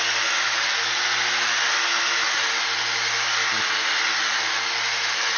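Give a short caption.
Electric angle grinder running with an 800-grit dry resin diamond polishing pad pressed onto a marble floor: a steady motor whine that wavers slightly in pitch over a dense grinding hiss.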